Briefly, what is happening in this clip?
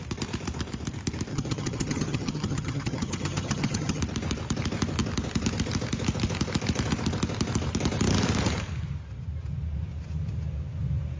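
Fireworks.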